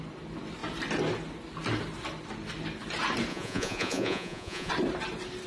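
A small motorized treadmill running with a low hum while a puppy walks on its belt. The puppy's paws and body bump and scuff on the belt and frame in irregular thumps, about six of them.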